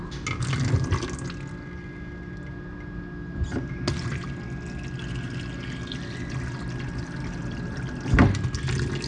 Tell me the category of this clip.
Sound effects > Natural elements and explosions